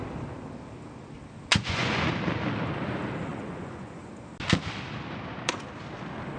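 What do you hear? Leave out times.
40 mm grenade launchers firing and grenades detonating downrange. There are a dozen or more sharp reports at uneven intervals.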